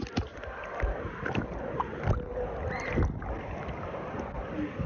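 Churning, splashing pool water right at a phone's microphone, with low bumps of the phone being handled in the water.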